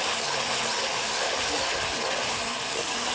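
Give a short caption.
Tomato-onion masala sizzling in oil in a metal kadhai over a wood fire, stirred with a steel spatula that scrapes the pan.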